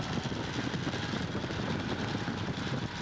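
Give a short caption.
Diesel locomotives working steadily as they push a railroad wedge snowplow through snow, heard as one loud continuous drone mixed with the rush of the pacing car's road and wind noise.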